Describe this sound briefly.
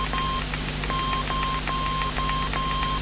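PNI HP55 CB radio's handset keypad beeping as its keys are pressed: about eleven short beeps of one pitch, each with a faint click, in quick runs, while the channel setting is changed.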